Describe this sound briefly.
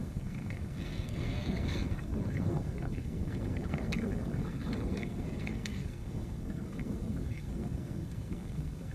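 Wind rumbling on the microphone of a small sailboat under sail, with water rushing and splashing along the hull.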